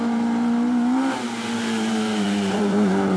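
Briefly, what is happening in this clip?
Group A hillclimb race car's engine revving hard as it climbs the course, its pitch rising under acceleration and dropping at gear changes and as the car passes by. The sound breaks off abruptly a few times between shots.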